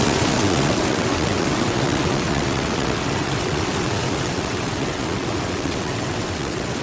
Troon, Camborne, Cornwall, UK - Wind Through The Trees
Been walking through these woods a lot recently listening to the wind blowing through the trees, so I thought I would head down there on a dryish day and record an atmosphere. I used a pair of DPA4060 microphones, Sound Devices Mixpre-D and a Tascam DR-100 to capture the recording. I've done a little bit of post-processing, only slight EQ adjustments to remove some low frequency rumble that was in the recording.